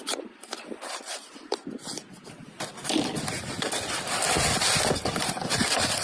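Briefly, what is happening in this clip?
Handling noises from a toy RC foam jet and its plastic transmitter: scattered clicks and taps, a stretch of scraping and rustling of foam and polystyrene packing, and a few low thuds.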